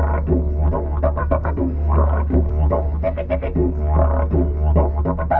Nazarè, didjeridoo over the ocean
a young woman plays didjeridoo, looking at the ocean